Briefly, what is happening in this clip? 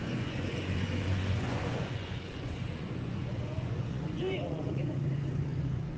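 City street traffic at night: vehicle engines running in a steady low rumble as jeepneys and cars pass close by, with faint voices of people around.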